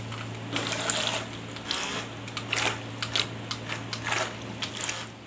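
Small DC motor of a homemade thermocol toy boat running with a steady hum while its propeller churns and splashes the water in a basin, with irregular crackly splashes throughout. The sound fades away near the end.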